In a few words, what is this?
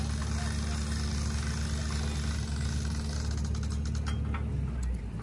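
vehicle engine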